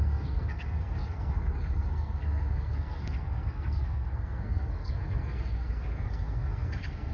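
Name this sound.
sparrow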